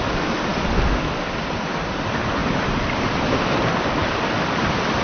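Steady wash of calm sea water lapping around a kayak, with some low wind rumble on the microphone.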